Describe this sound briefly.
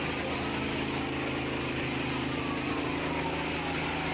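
Fire truck engine running steadily, with a steady hiss over it.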